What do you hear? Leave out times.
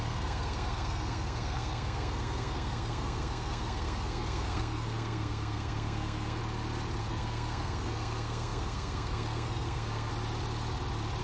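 Riding lawn mower's small engine running steadily as the mower is driven.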